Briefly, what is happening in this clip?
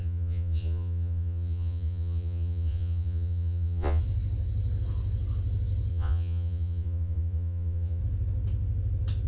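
Steady low hum of a quiet room.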